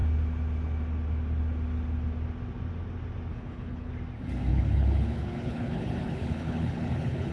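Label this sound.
diesel train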